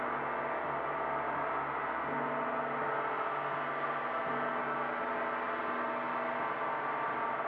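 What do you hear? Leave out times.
Large hanging gong played with soft felt-headed mallets in a continuous roll. It makes a steady, dense drone of many overtones at an even loudness, with no single strike standing out.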